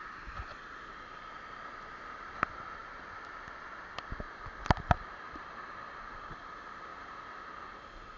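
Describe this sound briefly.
River water splashing and sloshing right against a camera held at the water surface.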